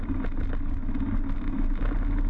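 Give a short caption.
Cessna 182 landing, heard from the cockpit.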